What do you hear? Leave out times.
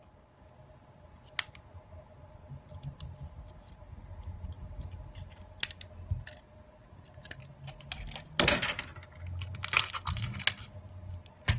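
Scattered clicks, taps and short scrapes from hands and a prying tool working on the plastic frame and parts of a Samsung Galaxy A02s phone being taken apart, over a faint steady hum.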